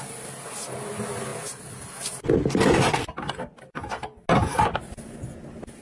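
Water from a swivel sprayer tap head hissing into a stainless steel sink, then a metal over-the-door hook rack rattling and knocking against a door as it is hooked over the top, in two loud bursts about two seconds apart.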